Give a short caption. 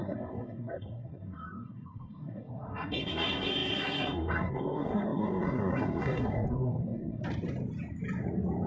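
Traffic noise with vehicle horns.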